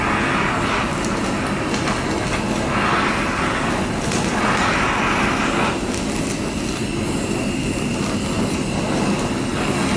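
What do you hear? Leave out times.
Handheld gas-cartridge kitchen blowtorch burning with a steady hiss as its flame sears the skin of raw mackerel fillets.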